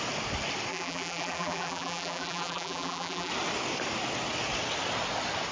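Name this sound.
stream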